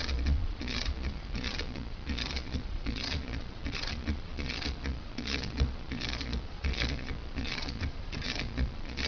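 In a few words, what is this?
ratchet wrench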